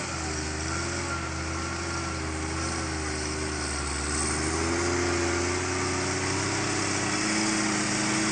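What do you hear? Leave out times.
Heavy V10 diesel engine of a log-laden logging truck pulling away under load. It starts as a low steady hum.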